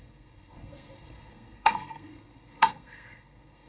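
A plastic spoon knocking against a karahi as a block of butter is pushed around in it: two sharp knocks, about two seconds in and again a second later.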